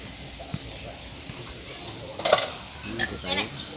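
A short clatter of small objects being handled comes about two and a half seconds in, then brief faint voices near the end.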